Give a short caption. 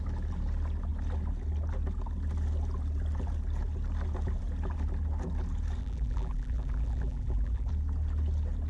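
Water rushing and splashing against the hull of a fishing kayak moving on a choppy sea, over a steady low rumble of wind on the camera's microphone.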